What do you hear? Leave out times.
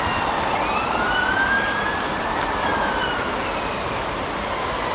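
An emergency-vehicle siren wailing, its pitch rising and falling slowly, over steady road traffic noise.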